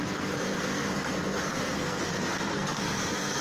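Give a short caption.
Computerized flat knitting machines running: a steady mechanical din with a few steady hum tones and faint clicks scattered through it.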